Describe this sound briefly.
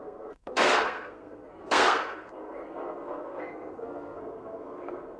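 Seven single gunshots fired at a paper bullseye target.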